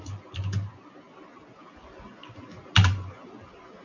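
Computer keyboard keystrokes: a quick cluster of key presses at the start and one louder keystroke about three seconds in, each with a dull thump.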